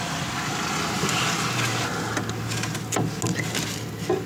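Gloved hand rummaging inside a wooden desk cavity, with a few light clicks and knocks about three seconds in, over a steady low hum.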